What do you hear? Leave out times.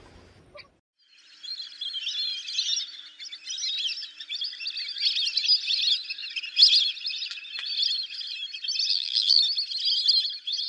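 A flock of lesser whistling ducks calls in a dense chorus of high, thin whistles.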